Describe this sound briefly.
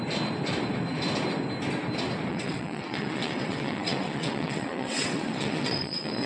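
Covered freight wagons of a goods train rolling past close by: a steady noise of steel wheels on rail, with frequent clanks and knocks, and thin high wheel squeals that come and go.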